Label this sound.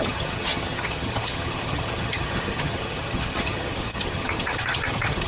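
puppies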